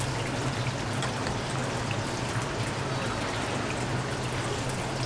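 Steady sizzling crackle of food frying in hot oil, over a low steady hum, with a few light clicks.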